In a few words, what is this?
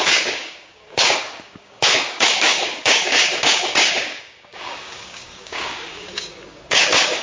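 pistol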